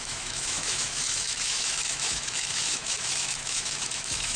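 Clear plastic bag wrapping crinkling and rustling on and off as it is handled and pulled open by hand to free a statue part.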